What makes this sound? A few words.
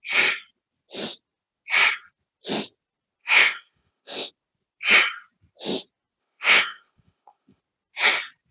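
breathing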